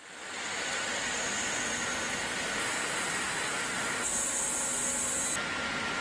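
Steady whirring machine noise with a high hiss from a pantograph–catenary test rig running. The hiss grows louder for a second or so past the middle.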